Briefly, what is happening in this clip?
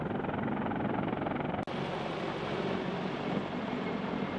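Loud, steady rotor and engine noise of military tiltrotor aircraft, a rushing noise over a low drone.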